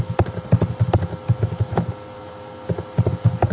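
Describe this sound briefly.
Computer keyboard typing: about six quick runs of clicking keystrokes, a short command typed and entered again and again.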